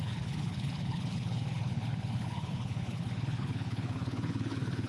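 Motorcycle engine of a passenger tricycle running steadily under way, heard from inside the covered sidecar.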